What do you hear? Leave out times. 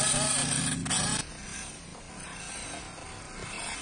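RC crawler truck's small electric motor and gearbox whining in several runs, stopping and starting as it is driven over soil.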